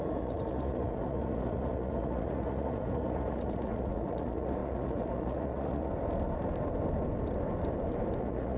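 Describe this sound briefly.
Steady, loud road noise from a moving vehicle: wind on the microphone mixed with engine and tyre noise.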